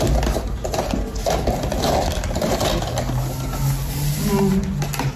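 Light, irregular clicks and clatter of dishes and cutlery being handled.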